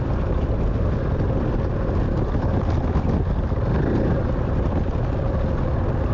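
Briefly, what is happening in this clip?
Enduro dirt bike engine under way, its pitch rising and falling again and again as the throttle is worked over a constant low rumble.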